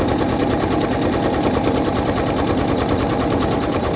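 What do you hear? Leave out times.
Computerized embroidery machine sewing a satin stitch over the edge of an appliqué fabric.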